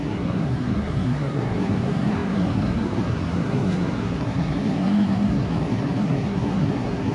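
MTR M-Train electric multiple unit standing at a platform with its doors open: a steady hum of its onboard equipment, one constant low tone over an even rush of air noise.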